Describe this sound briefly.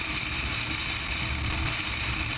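V8 Supercar's V8 engine under race load, heard from a camera mounted on the car's outside, with heavy wind noise on the microphone.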